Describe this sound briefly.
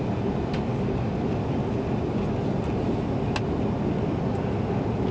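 Steady cabin noise inside an Airbus A330-300 climbing after takeoff: the drone of its Rolls-Royce Trent 700 engines and rushing air, with a few faint ticks.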